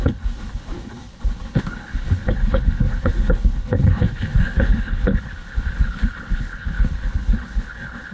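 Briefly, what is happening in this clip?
Water lapping and slapping against a kayak's hull right by the microphone, a low churning rumble broken by irregular sharp knocks and splashes.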